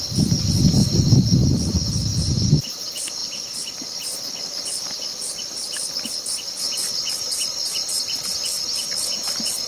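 Steady high-pitched insect chorus with a pulsing chirp of about three to four pulses a second over it. A low rumble runs under it for the first three seconds or so and cuts off suddenly.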